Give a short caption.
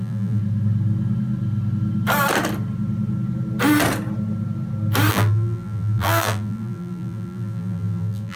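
ESU sound decoder in an LGB model of the RhB Ge 4/4 III electric locomotive, playing its standing-locomotive sound through the model's small loudspeaker: a steady low electric hum with faint steady whine tones.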